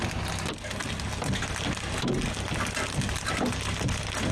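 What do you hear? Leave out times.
Large hailstones hammering a vehicle's roof and windows, heard from inside the car as a dense, irregular stream of sharp knocks over a low, steady rumble.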